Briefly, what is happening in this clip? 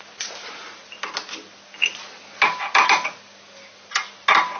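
Metal clinks and scraping as the drawbar at the top of a Sieg SX2P mini-mill's spindle is tightened down on an R8 collet.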